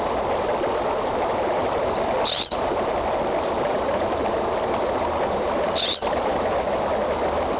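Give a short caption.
A creek running steadily.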